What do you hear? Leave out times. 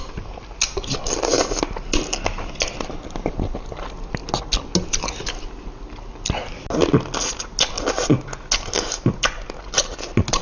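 A person biting and chewing soy-sauce-marinated raw blue crab held in the hands, in repeated bursts of wet eating noise with many sharp clicks.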